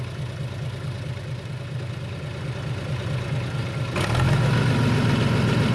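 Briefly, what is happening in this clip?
SAME Laser 110 tractor's diesel engine running steadily at low revs, with an even pulsing beat.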